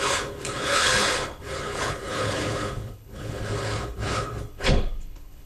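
Porter-Cable floor drill press table and bracket being shimmied down the steel column: metal scraping and rubbing in uneven stretches, then one sharp knock about four and a half seconds in.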